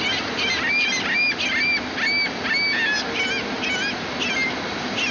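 Freight train of tank cars rolling past with a steady rumble, and the wheels squealing on the rails in short, high-pitched, rising-and-falling squeaks, two or three a second.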